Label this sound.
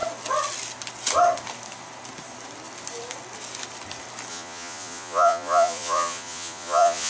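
dog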